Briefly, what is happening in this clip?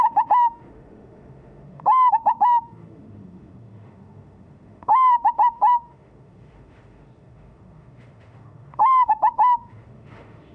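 Zebra dove (perkutut) cooing.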